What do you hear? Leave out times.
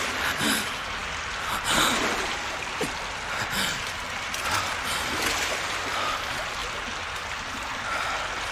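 Water running steadily through a stone sewer tunnel, with occasional short splashes and faint breath sounds from a wounded man.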